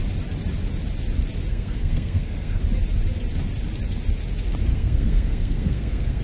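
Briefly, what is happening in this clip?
Heavy rain and wet-road noise heard from inside a moving car's cabin: a steady, deep rumble with a lighter hiss of rain above it.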